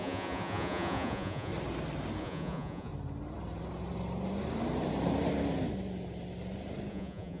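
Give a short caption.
Nissan Patrol SUV's engine, heard from a distance, revving up and falling back in four or five surges as it is driven and drifted through wet mud, with its wheels spinning and throwing mud.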